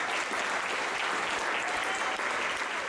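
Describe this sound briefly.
Audience applauding steadily after a speech, a long ovation, with a few brief voices calling out over the clapping.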